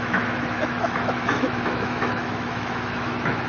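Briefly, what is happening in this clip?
Vehicle engine running steadily while the vehicle is driven along, with a constant hum.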